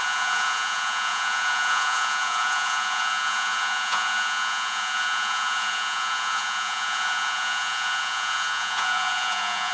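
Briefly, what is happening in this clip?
Rollback tow truck's hydraulic winch running under load, a steady high whine with several tones, as it drags a pickup up the bed. It starts abruptly as the winch is engaged.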